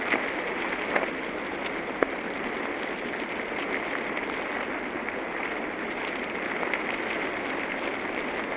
Sirutėnai, Lithuania, in ants nest
Hydrophone in the ants nest